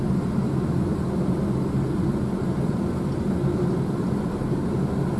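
CSX freight train's cars rolling past a grade crossing: a steady noise of wheels on rail, with a single sharp click at the very start.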